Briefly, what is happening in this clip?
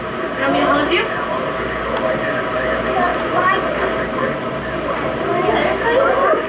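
Indistinct talking from several people over a steady low rumble of airport noise.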